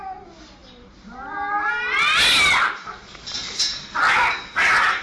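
Domestic cats fighting and caterwauling: a long yowl falls away at the start, a second wail rises and peaks about halfway, and several short harsh cries follow.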